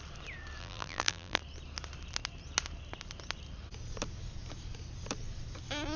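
Scattered sharp clicks and crackles from a chicken roasting on a bamboo spit over glowing charcoal as the spit is turned by hand, with two short falling bird chirps about half a second in and a brief wavering call near the end.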